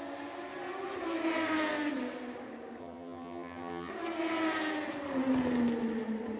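Racing motorcycles going past on the circuit, their engine note sliding down in pitch as each goes by: two pass-bys, loudest about one and a half seconds in and again near the end.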